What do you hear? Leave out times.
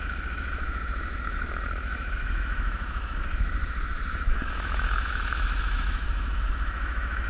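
31 hp Mud Buddy mud motor running steadily at cruising speed, pushing an aluminium duck boat along the river.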